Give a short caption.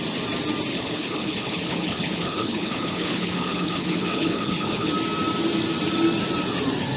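Paper rewinding machine of a toilet-paper and kitchen-towel line running with a steady hum.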